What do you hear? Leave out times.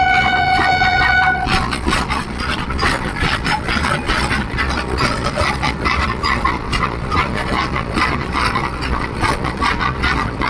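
Freight train wagons rolling past close by: a continuous clatter of wheels and bogies with dense clicking and clanking from the rails.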